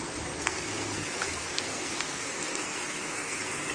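Oil sizzling steadily in a frying pan as sliced onion and chopped garlic fry for a baghar (tempering), with a few faint pops.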